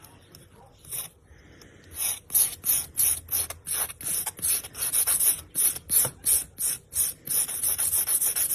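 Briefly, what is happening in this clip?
Hard-gel nail extension being filed by hand with a nail file: a fast, even back-and-forth rasp with a few short pauses.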